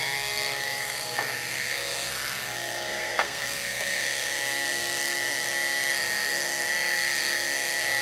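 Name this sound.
dog clipper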